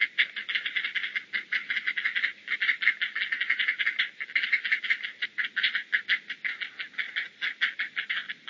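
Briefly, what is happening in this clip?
Great blue heron nestlings giving a rapid, continuous clacking begging call as a parent arrives at the nest to feed them.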